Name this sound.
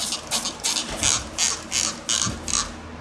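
scrubbing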